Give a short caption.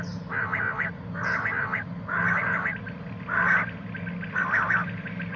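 Common quail calling.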